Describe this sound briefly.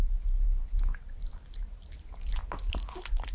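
White Pomeranian taking a soft dumpling off a spoon and chewing it.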